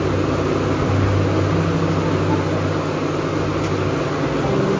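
Samsung Hot Blast microwave oven running, a steady mechanical hum of its fan and motor with a low drone.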